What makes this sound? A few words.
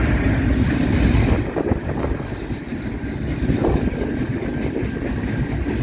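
train horn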